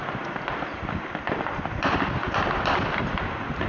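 Heavy gunfire: a dense run of rapid, overlapping shots and cracks.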